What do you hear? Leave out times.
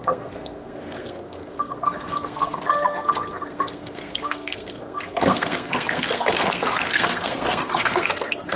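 Kitchen tap running into a plastic bowl in a stainless steel sink while hands rinse small fish under the stream.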